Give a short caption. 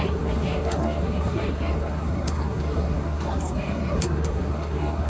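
Loud, steady low drone of a moving vehicle heard from inside its cabin, with faint voices over it.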